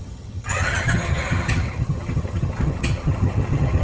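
Royal Enfield Classic 350's single-cylinder engine cold-started, catching about two-thirds of a second in and settling into a steady idle with a quick, even thump.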